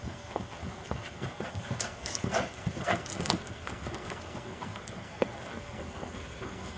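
Hoofbeats of a quarter horse gelding loping on dry pasture ground, loudest as it passes close by around two and a half seconds in, then fading as it moves away.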